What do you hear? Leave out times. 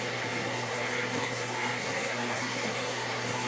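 Clausing metal lathe running steadily with the spindle turning, while a hand file rubs lightly across the crests of the freshly cut threads to dress them.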